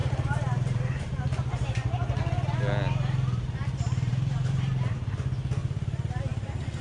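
Motorbike engine idling close by, a steady low pulsing hum, with people talking in the background.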